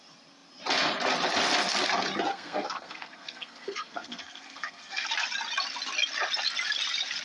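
Hyundai 210 excavator's steel bucket scraping into a pile of broken stone slabs. There is a loud grinding rush of rock about half a second in, then a steady crackle of stones clattering and shifting as the bucket digs. The excavator's diesel engine hums low underneath.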